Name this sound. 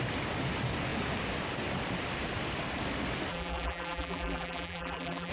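diesel railcar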